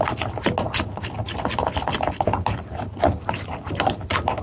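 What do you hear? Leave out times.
A spoon stirring a thick, wet spice-and-oil marinade paste in a glass bowl.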